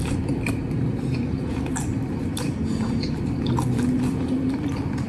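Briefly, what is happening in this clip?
A person chewing a mouthful of beef sandwich close to the microphone after biting into it, with many small, irregular wet mouth clicks.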